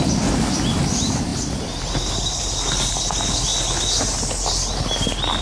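Footsteps crunching on a forest floor of leaf litter and twigs. A high, steady insect buzz comes in about one and a half seconds in and stops near the end.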